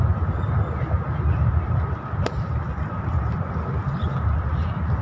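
A golf club striking the ball off the tee: a single sharp crack about two and a half seconds in, over a steady low rumble and a faint steady high hum.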